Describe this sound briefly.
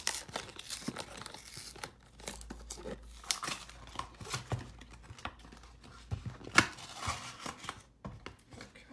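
Cardboard trading-card hanger box being torn open and the big wrapped pack inside crinkled and ripped: irregular rustling and tearing with sharp crackles.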